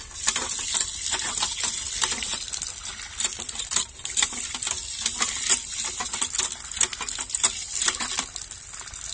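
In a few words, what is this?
birds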